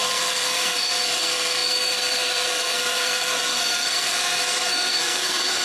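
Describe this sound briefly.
Steady machine whir with several constant whining tones: a CNC router's spindle and dust extraction running as it cuts grid lines into an MDF spoilboard.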